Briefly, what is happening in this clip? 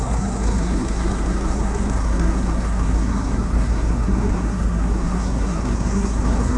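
Caterpillar D7 3T crawler dozer's four-cylinder diesel engine idling steadily, freshly brought back to life after six years of sitting.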